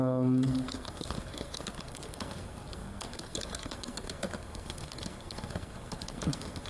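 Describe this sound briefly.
Computer keyboard typing in quick, irregular clicks.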